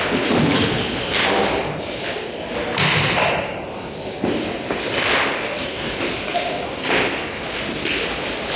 This is the sound from library of Hindu college, University of Delhi. It has sounds like paper flipping, whisperings and also small sound of a construction work going on in nearby building.
people, sound, library, college-library, field-recording, voice, atmosphere, speech, university, ambience, Hindu-College